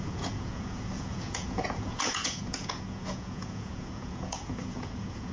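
Scattered light clicks and taps of thin plastic as the cut sections of a plastic drink bottle are handled and pushed together, a dozen or so irregular clicks with the loudest about two seconds in.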